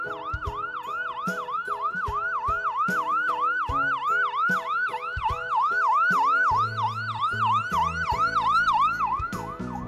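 Emergency vehicle siren in a fast yelp, its pitch sweeping up and down about three times a second, stopping near the end.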